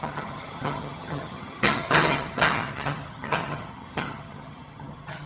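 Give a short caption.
A car driving slowly along a narrow paved street.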